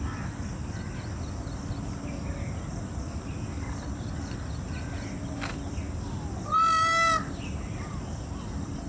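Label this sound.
peacock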